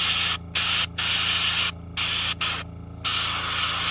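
Airbrush spraying a thin yellow glaze, a steady hiss that breaks off briefly four times as the trigger is let go, with a steady low hum underneath.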